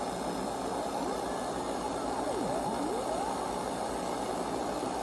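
NorCal 40B kit receiver running without its crystal filter: a steady hiss of band noise out of the speaker, with a station's beat note sliding in pitch as the tuning knob is turned. About halfway through, the tone falls down through zero beat and climbs back up the other side, a sign of the very broad IF with no crystal filter fitted.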